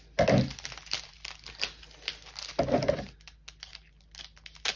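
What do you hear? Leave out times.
Clear plastic packaging crinkling, rustling and tearing as a package is opened by hand, with scattered small clicks.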